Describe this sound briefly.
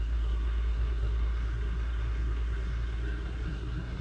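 Subaru Outback's engine idling steadily, heard from inside the cabin as a low, even hum, while it warms up after a coolant refill.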